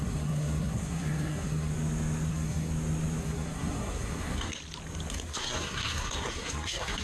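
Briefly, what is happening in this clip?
Steady low hum of a boat engine running.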